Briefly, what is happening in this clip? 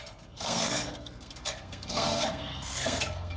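Hand chain hoist (chain block) being hauled to lift a heavy log: the steel chain rattles and clicks through the block in a steady rhythm of pulls, over a low engine hum.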